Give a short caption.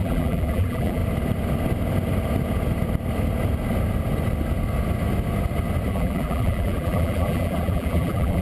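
Harley-Davidson V-twin motorcycle cruising steadily at road speed, heard from the rider's seat: a low, even engine drone mixed with heavy wind rush on the helmet-mounted camera.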